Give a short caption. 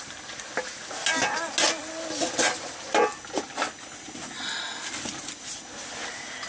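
Metal kitchenware knocking and clinking as an upturned metal bowl is set over a frying pan on an iron stand above a wood fire, with short bursts of small children's voices.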